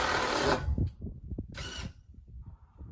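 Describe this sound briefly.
Cordless drill-driver running in short bursts.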